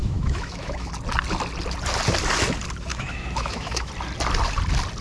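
A hooked drum thrashing and splashing at the water's surface beside a kayak as it is brought to the landing net, in repeated bursts with a bigger splash about two seconds in.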